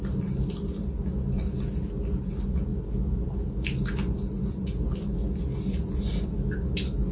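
Eating rice by hand: scattered soft, wet clicks of chewing and of fingers working the rice on the plate, over a steady low hum.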